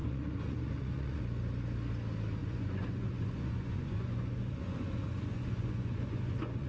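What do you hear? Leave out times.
Diesel engines of a Mitsubishi crawler dozer and a JCB JS200 excavator running steadily under work, a continuous low engine drone whose pitch shifts now and then.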